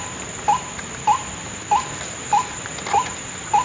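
White-breasted waterhen (ruak-ruak) calling: a short, hooked 'kwak' note repeated evenly about every 0.6 seconds, seven times. Behind it runs a steady high-pitched insect drone.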